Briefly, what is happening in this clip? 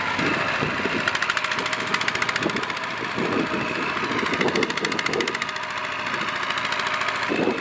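Two-wheel walking tractor's single-cylinder diesel engine running under load with a rapid, steady putter of firing strokes as it drags a trailer of rice sacks through deep mud. The engine note shifts in pitch a couple of times.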